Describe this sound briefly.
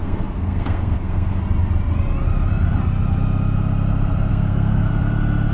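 Honda ST1100 touring motorcycle's V4 engine running at low road speed, with wind noise.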